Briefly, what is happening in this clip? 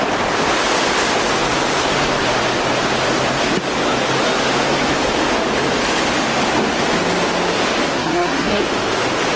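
Rough surf and breaking waves churning steadily, with wind buffeting the microphone.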